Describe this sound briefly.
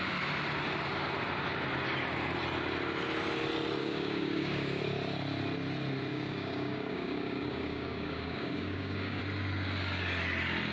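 Road traffic: vehicles driving past in a steady stream.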